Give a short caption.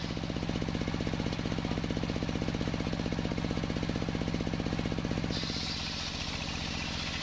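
Large sawmill circular saw ripping through a kayu salam log. The motor driving it runs steadily underneath, and the high cutting noise of the blade in the wood comes and goes in three spells.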